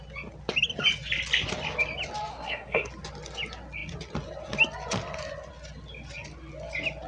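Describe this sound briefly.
Turkey poults peeping over and over in short, high calls, with scattered clicks and rustles as they peck at soil and seedlings.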